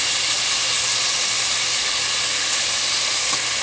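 A shallow layer of water boiling hard in a pan around meatballs, making a steady sizzling hiss.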